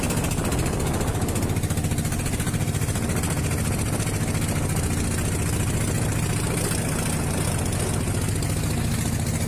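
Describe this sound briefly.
Small wooden fishing boat's engine running steadily under way, with the rush of water and wind around the hull.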